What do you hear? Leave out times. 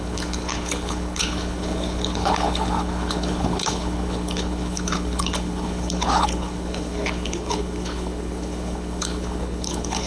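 Person chewing a mouthful of burger and french fry with the mouth closed: soft, scattered wet clicks and smacks over a steady low hum.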